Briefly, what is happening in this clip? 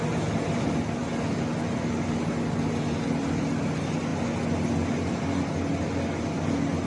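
Heavy diesel machinery running with a steady, continuous drone while an excavator and bulldozer work a pile of coal.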